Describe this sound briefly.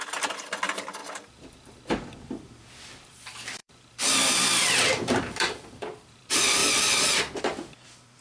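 Cordless drill driving screws tight in two runs.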